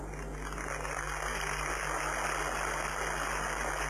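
Crowd applauding, the clapping swelling about a second in and then holding steady.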